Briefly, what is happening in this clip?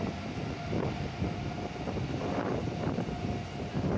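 Boeing 777-200's twin turbofan engines at takeoff thrust during the takeoff roll.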